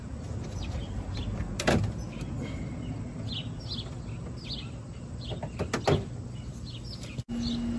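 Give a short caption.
Handling work on a pickup's front end.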